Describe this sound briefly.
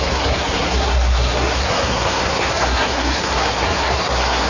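Steady rushing background noise, with faint rustles and clicks of a crochet hook drawing polyester yarn through stitches and low bumps of handling in the latter part.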